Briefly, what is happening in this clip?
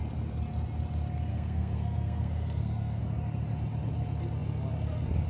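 An engine idling: a steady low hum.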